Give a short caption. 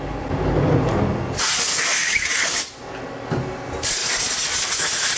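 Two loud hissing blasts of compressed air.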